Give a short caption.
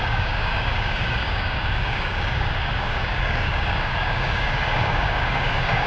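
Container freight train rolling past steadily, with a few short louder knocks.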